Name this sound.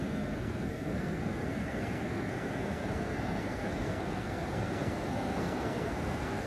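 ocean surf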